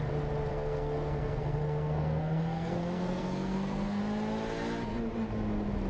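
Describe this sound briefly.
Turbocharged 16-valve four-cylinder engine of a 500 hp Lancia Delta Integrale 16v driven hard on track: its pitch climbs again and again under full acceleration and drops as the driver shifts or lifts for the corners.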